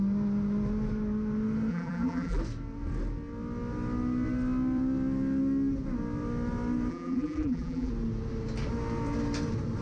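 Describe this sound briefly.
In-cabin sound of a 2004 Honda Civic Type R EP3 race car's four-cylinder engine at racing speed, the pitch rising and falling with throttle and gear changes.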